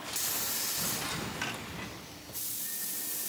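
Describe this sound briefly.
Maoxing MX700-1200 vacuum forming machine at work.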